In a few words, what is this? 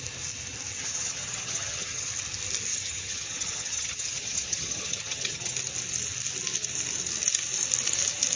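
frying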